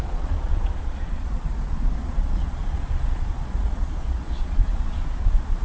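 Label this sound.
insects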